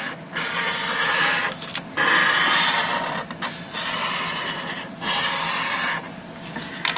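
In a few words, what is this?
marker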